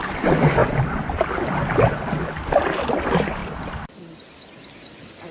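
Canoe paddle strokes, the paddles dipping and splashing in the river in a run of short splashes. About three and a half seconds in it cuts off abruptly to a quiet stretch with only a faint steady high-pitched hum.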